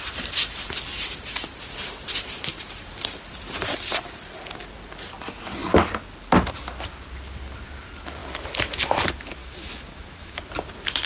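Paper prints rustling as they are handled, with scattered light clicks of items being set into a cardboard box. Two loud knocks a little past the middle.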